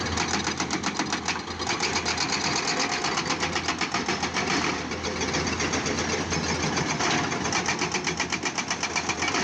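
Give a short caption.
Excavator-mounted hydraulic rock breakers hammering rock in a fast, steady pounding over the running diesel engines of the excavators.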